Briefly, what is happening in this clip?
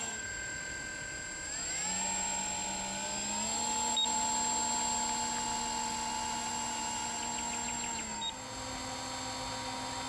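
Twin Torcster A2826 brushless electric motors with 7x4.5 propellers on a radio-controlled Dornier Wal flying-boat model, whining as it taxis on water.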